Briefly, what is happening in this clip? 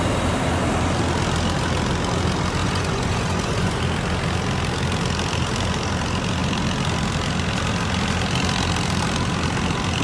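Rice combine harvester engine running steadily with a deep, even rumble.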